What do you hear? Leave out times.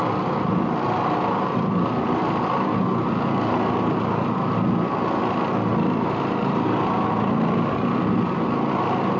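Oreck Orbiter orbital floor machine running steadily, its bonnet pad scrubbing over carpet.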